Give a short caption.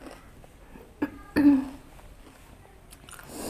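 Close-up chewing of a whole pani puri.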